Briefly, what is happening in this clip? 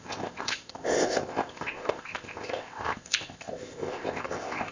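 Close-miked mouth sounds of someone biting and chewing watermelon and konjac jelly, with many small irregular wet clicks throughout.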